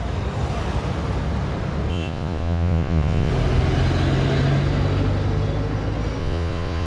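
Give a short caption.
Road traffic with wind on the microphone: a steady rush of vehicle noise.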